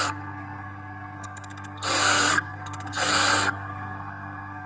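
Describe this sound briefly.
Barn owl chicks giving harsh, hissing snore-like calls, the food-begging call of barn owl nestlings.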